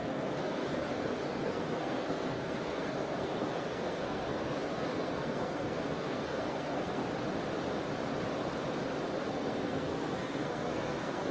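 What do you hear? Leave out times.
A river's current rushing steadily, an even, unbroken sound of flowing water.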